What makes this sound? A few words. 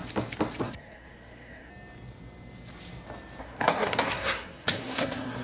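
knocking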